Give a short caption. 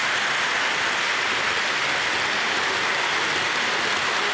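Steady hissing rumble of O-gauge model trains rolling on three-rail track, with no pause or change.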